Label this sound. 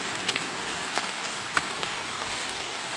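rain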